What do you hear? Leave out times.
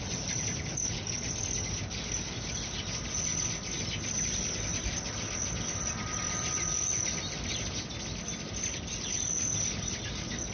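A crowd of hummingbirds swarming at feeders: a steady high twittering made of many quick chirps.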